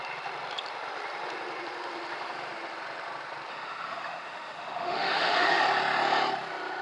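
Yamaha FZ150i motorcycle moving at low speed, with a steady rush of wind and road noise. About four and a half seconds in, an engine note grows louder for nearly two seconds, then falls away.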